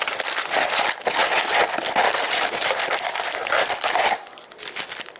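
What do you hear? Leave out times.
Foil trading-card packs crinkling as they are pulled from the box and handled.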